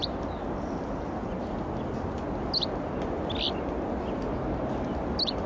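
Dark-eyed junco giving four short, high chip calls, each a quick downward flick, spread over a few seconds against a steady rushing background noise.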